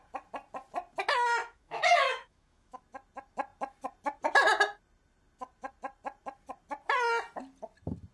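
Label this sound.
rooster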